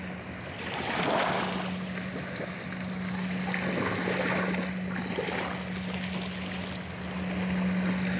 Smooth sound of the sea on the Zwartepolder beach.